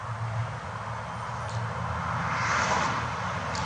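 A car passing: a steady low hum under a wide noise that swells to a peak about three seconds in, then eases.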